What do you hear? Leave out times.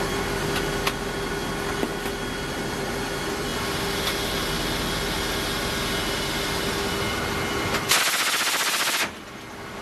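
Steady drone of the MV-22 Osprey's engines and rotors with a constant hum and a few clicks.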